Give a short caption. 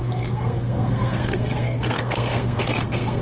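Scissors snipping through a sheet of paper.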